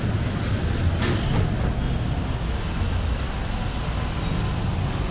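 Busy city street ambience: a steady low rumble of traffic and vehicle engines, with one short click about a second in.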